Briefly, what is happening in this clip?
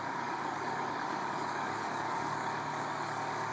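1971 Mercedes L508D tow truck's diesel engine idling steadily.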